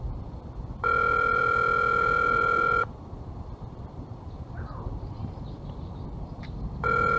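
Ringback tone of an outgoing phone call heard through an HTC Evo Design's speakerphone: two steady rings, each about two seconds long and about four seconds apart. It is the sign that the call is ringing at the other end, not yet answered.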